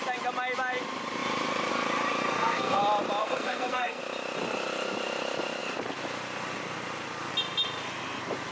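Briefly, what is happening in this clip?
Street traffic heard from a moving vehicle: motorcycle-type engines running, with long held engine tones that rise and fall slowly as speed changes, and voices at times.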